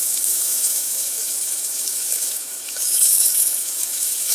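Oil with tomato and onion frying in a pot over a wood fire: a faint, steady sizzle that swells a little about three seconds in as shelled sarnambi clams start sliding into the pot from a colander.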